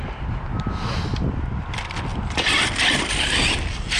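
Arrma Kraton 6S brushless-electric RC monster truck driving on dirt: drivetrain whir and tyres scrabbling, growing louder about two and a half seconds in, over a steady low rumble.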